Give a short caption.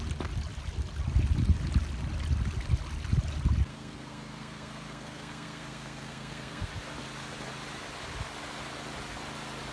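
Pumped pond water running along a grassy roadside ditch, with irregular low rumbling bumps.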